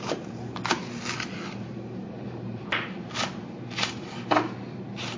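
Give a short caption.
Chef's knife chopping jalapeño peppers on a wooden cutting board.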